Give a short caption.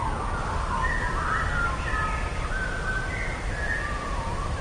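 Wild birds singing and calling: many short, gliding whistles and chirps.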